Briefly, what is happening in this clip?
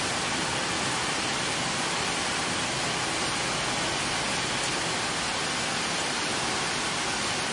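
Machinery on a battery recycling line running.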